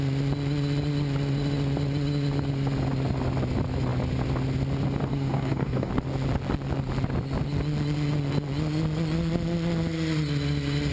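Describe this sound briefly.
Multirotor drone's electric motors and propellers, heard from the camera mounted on the frame: a loud, steady droning hum.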